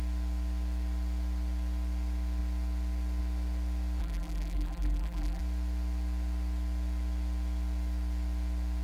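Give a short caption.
Steady electrical mains hum: an unchanging low drone near 60 Hz with a ladder of fainter, higher overtones.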